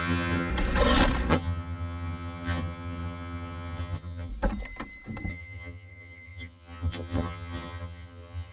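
Honda CR-V engine running with a steady low hum, cut off abruptly about three and a half seconds in. Then come quieter clicks and knocks, with a steady high beep lasting about two seconds.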